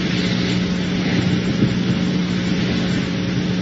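Steady low hum over a faint even hiss: the room tone of the hall, with no other distinct sound.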